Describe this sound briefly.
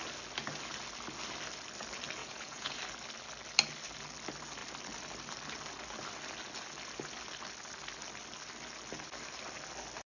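Tomato-based beef stew bubbling at a boil in a stainless steel pot, a steady bubbling hiss with a few light taps.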